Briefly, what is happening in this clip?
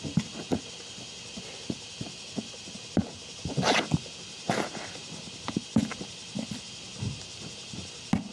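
A small hand scoop digging through loose rearing soil in a plastic rearing case: irregular sharp clicks and knocks of the scoop.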